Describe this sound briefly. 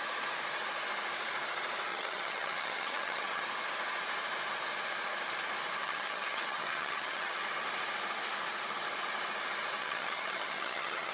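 Four-row combine harvester running steadily at working revs while its unloading auger, swung out over a truck, runs.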